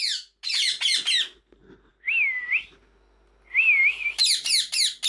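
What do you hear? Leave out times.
Young rose-ringed parakeets calling: short calls that bend up and down in pitch, alternating with fast runs of rapidly repeated notes, one burst after another with brief pauses between.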